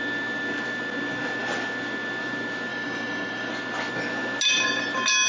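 Tire rubber squeaking twice near the end, sharp and pitched, as a narrow tire folded with a seat belt is forced by hand inside another tire to double it. A steady shop hum runs underneath.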